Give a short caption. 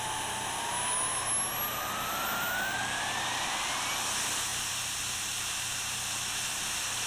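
Jet Central Rabbit kerosene model jet turbine whining at idle.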